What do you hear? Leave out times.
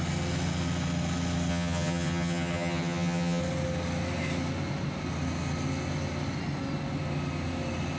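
Volvo EC210CL tracked excavator's diesel engine running steadily under working load, with its hydraulics, as the tiltrotator bucket strips turf.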